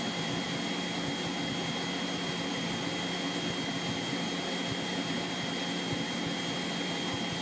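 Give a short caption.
Steady drone of a single-engine light aircraft's engine and propeller heard inside the cabin, with a thin steady high tone above it.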